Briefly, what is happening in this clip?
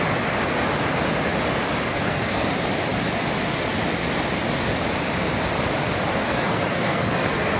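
Steady rushing of the Upper Düden waterfall and the fast white-water river below it: a dense, even wash of falling and churning water.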